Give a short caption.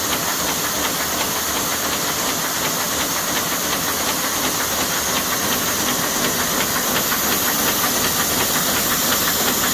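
Buhrs BB700 envelope inserting machine running on test: a steady mechanical clatter of rapid fine ticks under a constant hiss.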